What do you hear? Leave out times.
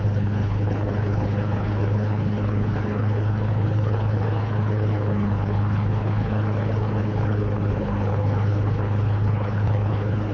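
Toro Super Recycler walk-behind lawn mower with a Honda engine running steadily under load, its blade cutting moderately wet, tall grass. A steady hum that does not change.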